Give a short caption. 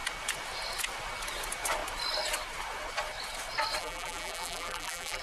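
Dry brush branches snapping and crackling in irregular sharp clicks as they are pulled from a pile and gathered by hand.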